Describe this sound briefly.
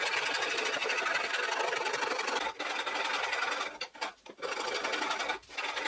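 Bench belt sander running with a wood neck blank pressed against the belt, removing stock from its underside.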